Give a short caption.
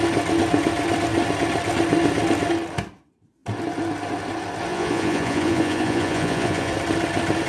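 Sewing machine running steadily at speed, doing free-motion zigzag (satin) fill embroidery on a flower.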